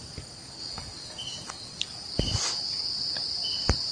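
Crickets singing steadily in the background, a continuous high trill with short repeated chirps, broken by a few sharp clicks.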